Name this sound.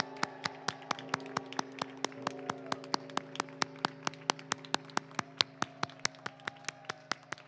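clapping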